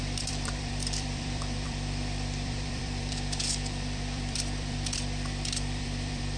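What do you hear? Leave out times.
A knife cutting an onion in the hand, about ten crisp, irregularly spaced snicks as pieces are cut off into a bowl of melted fat, over a steady low hum.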